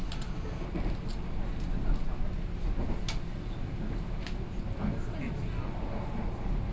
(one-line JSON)
{"title": "Pingzhen, Taoyuan County - Local Express", "date": "2013-08-14 16:03:00", "description": "from Puxin Station to Zhongli Station, Sony PCM D50 + Soundman OKM II", "latitude": "24.94", "longitude": "121.21", "altitude": "148", "timezone": "Asia/Taipei"}